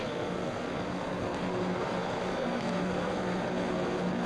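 Steady hiss with a low hum from an early-1990s camcorder's microphone and tape, broken by a few short clicks, the first just after the start as a volleyball is struck.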